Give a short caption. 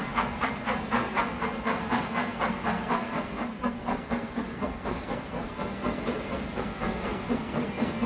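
GWR Castle class 4-6-0 steam locomotive 5043 Earl of Mount Edgcumbe working through a tunnel towards the station, its exhaust beating quickly and evenly with a steam hiss.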